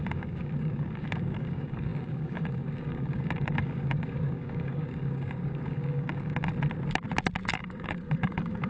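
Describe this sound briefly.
Mountain bike ride heard from a camera mounted on the handlebars: a steady low rumble of tyres and wind, with frequent clicks and rattles of the bike and camera mount jolting over rough ground.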